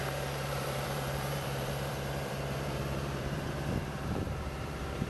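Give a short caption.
Caterpillar 252B skid steer's Cat 3044C four-cylinder diesel engine running steadily.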